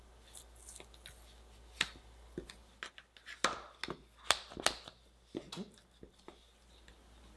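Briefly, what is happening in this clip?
Plastic dough scraper cutting through chilled chocolate scone dough and knocking on the work mat.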